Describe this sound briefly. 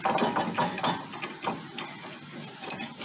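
Irregular metal clicks and clinks of a steel bolt and bracket parts being fitted by hand into a tow-bar mounting bracket.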